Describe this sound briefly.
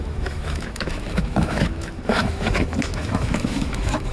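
Wood fire crackling in a fire pit, with scattered sharp pops.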